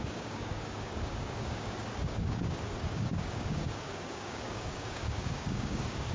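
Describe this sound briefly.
Wind blowing outdoors and buffeting the microphone.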